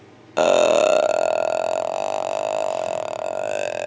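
A man's long, rough, belch-like vocal sound, starting about half a second in and held for nearly four seconds before cutting off abruptly.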